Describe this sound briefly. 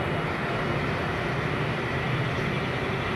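Diesel train approaching slowly, its engine a steady low drone.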